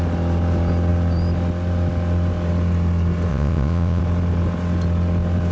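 Motorboat engine running at a steady speed, heard from on board: an even low hum that holds constant.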